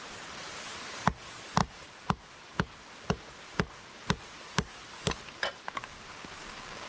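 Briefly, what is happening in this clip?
Machete chopping sticks into kindling on a wooden stump.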